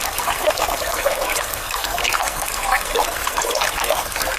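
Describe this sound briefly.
Aquarium water trickling and splashing where the filter's return stream breaks the surface: a steady, irregular patter of small splashes.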